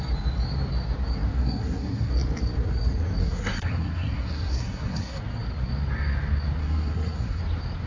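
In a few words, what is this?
cricket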